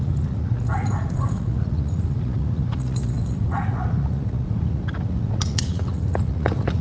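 A husky's claws tapping on a concrete sidewalk as it walks: a quick run of sharp taps starting about five seconds in, over a steady low rumble.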